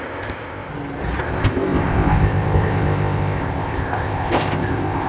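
JCB 3CX backhoe loader's diesel engine running, heard from the cab: it drops to a lighter note, then pulls back up under load about two seconds in, with whines rising and falling over it and a couple of short clanks as the loader bucket is worked.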